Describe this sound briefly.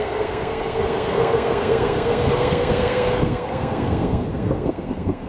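JR 205 series 5000 electric commuter train pulling out of the station. Its inverter-driven traction motors whine in several tones that rise steadily in pitch as it accelerates, over growing wheel and rail noise that is loudest as the cars run past.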